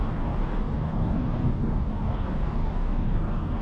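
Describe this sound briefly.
Steady rushing wind and road noise while riding a bicycle.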